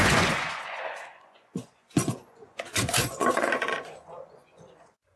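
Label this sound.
rifle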